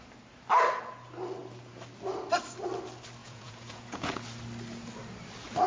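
A trained protection dog barking in loud, sharp barks, the loudest about half a second in, with weaker barks through the middle and a sharp crack near the end.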